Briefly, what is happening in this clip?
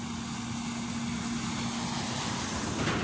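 Heavy diesel tractor-trailer trucks running as they pull away and drive past.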